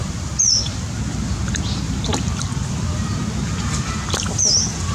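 Two short, high bird chirps, one about half a second in and another about four seconds later, over a steady low rumble.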